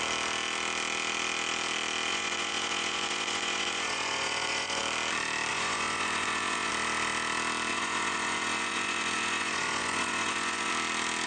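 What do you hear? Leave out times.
Mamod Minor 1 disc-crank toy steam engine running fast on live steam: its small oscillating cylinder gives a steady, pitched buzz of rapid exhaust beats over a hiss of steam. The pitch shifts slightly a few times.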